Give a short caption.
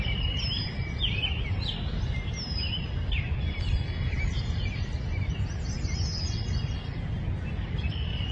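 Several songbirds of the spring migration calling and singing at once: many short chirps and quick trills, overlapping throughout. A steady low rumble lies underneath.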